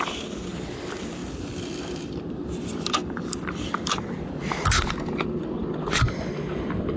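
Fishing line hissing off a spinning reel's spool during a cast for about two and a half seconds. Then comes a string of sharp clicks and knocks as the reel is handled, the loudest a little past five and a half seconds in.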